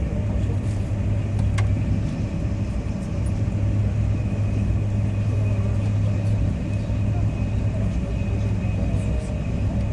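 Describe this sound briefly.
Steady low rumble of a Thalys TGV high-speed train running at speed, heard inside the passenger car, with a faint high whine and a couple of small clicks.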